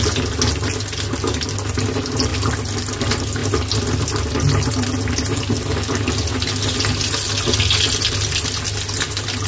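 Besan-battered bread pakoras deep-frying in hot oil in a kadhai: a steady crackling sizzle, swelling briefly about eight seconds in as one is lifted and turned.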